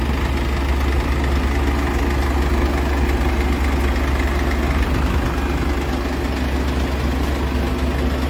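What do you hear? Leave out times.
Mercedes-Benz Sprinter 514 CDI's four-cylinder diesel engine idling steadily.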